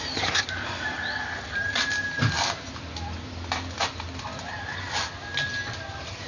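Soft, scattered knocks and clicks of a knife and ripe bananas being handled and cut by hand, over a low steady hum. A faint, thin high call sounds twice in the background.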